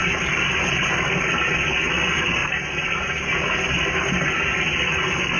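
Water pouring into a washing machine drum as it fills, a steady rushing splash heard from inside the drum, with a brief lull a little before halfway.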